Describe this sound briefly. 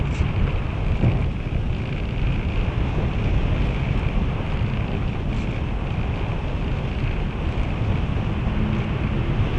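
Rushing airflow over a camera mounted on a radio-controlled soaring glider in flight: a steady wind noise, heaviest in the low end, with a hiss above it.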